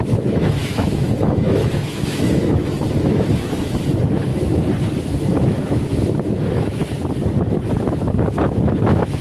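Wind buffeting the microphone on a moving boat, over a steady low rumble of the boat running and water rushing past the hull.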